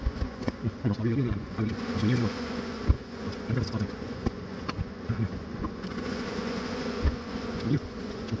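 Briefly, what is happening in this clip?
Honeybee colony buzzing steadily, with single bees' hums rising and falling in pitch as they fly close past, and a few sharp knocks.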